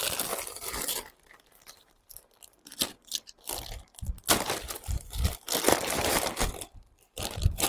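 Grey plastic poly mailer bag being cut with scissors and pulled open by hand: several bursts of plastic rustling and tearing with short pauses between, and a few short snips around the middle.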